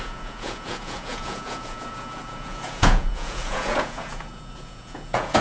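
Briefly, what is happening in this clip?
Kitchen work clatter: utensils and dishes knocking at irregular intervals, with a few sharp, loud knocks among them.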